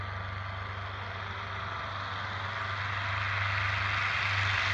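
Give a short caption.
Piper Twin Comanche's two piston engines and propellers at takeoff power, growing steadily louder as the light twin accelerates down the runway toward the listener.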